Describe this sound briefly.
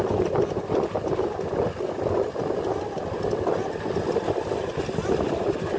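A loaded dump truck's diesel engine running steadily while the hydraulic hoist raises the tipper bed to dump soil.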